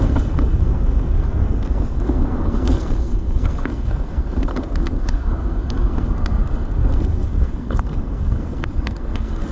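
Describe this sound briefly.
Mountain bike riding over rocky single track.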